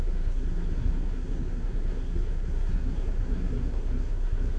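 Steady low rumble inside a car's cabin as the car creeps forward slowly: engine and tyre noise.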